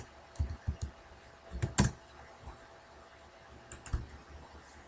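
Typing on a computer keyboard: an irregular run of separate keystrokes, the loudest about two seconds in.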